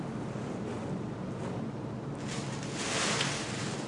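Clothing fabric rustling as dresses are handled and moved, starting about halfway through after a quiet stretch of room tone.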